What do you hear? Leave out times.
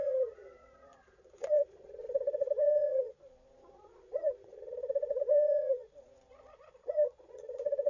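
Young puter Irak, a domestic barbary dove, cooing over and over.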